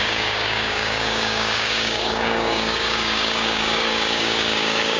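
Modified Duramax 6.6 L V8 turbodiesel pickup engine running flat out under heavy load while pulling the sled, a loud, steady drone that holds an even pitch.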